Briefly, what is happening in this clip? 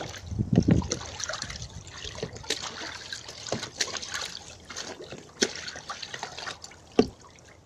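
Domestic goose bathing in a shallow plastic tub of water: splashing, sloshing and dripping water, with sharp little knocks.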